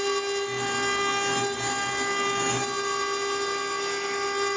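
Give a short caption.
CNC-1218 router spindle milling a wet stone slab under water coolant: a steady whine with many overtones over a hiss.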